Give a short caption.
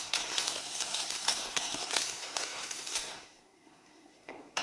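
A stick-welding electrode scratches to strike an arc.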